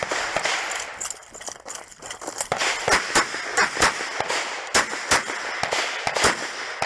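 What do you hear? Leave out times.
A revolver firing rapid strings of sharp shots, with short pauses between the strings.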